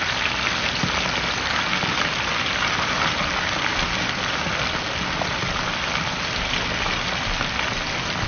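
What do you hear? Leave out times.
Spice-coated crappie pieces deep-frying in hot canola oil at about 330 °F, the oil sizzling and crackling densely.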